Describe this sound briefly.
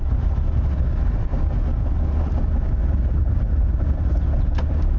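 Car being driven, with a deep low thumping rumble under the engine and road noise: the unexplained noise the owner is asking about.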